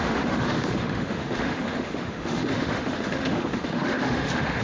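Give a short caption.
Mountain bike rolling fast over rocky desert singletrack: tyres crunching on gravel and stones and the bike rattling over the bumps, with wind rushing over the microphone.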